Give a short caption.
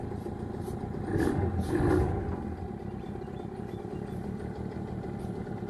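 A small outboard motor running steadily at low speed, pushing a jon boat slowly along the bank.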